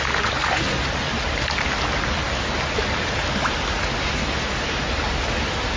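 Steady rushing hiss of water, with a few faint small clicks and rustles in the first few seconds.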